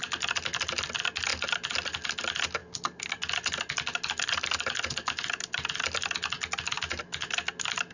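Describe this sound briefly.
Fast typing on a 1STPLAYER Firerose MK3 mechanical keyboard with Outemu Blue clicky switches.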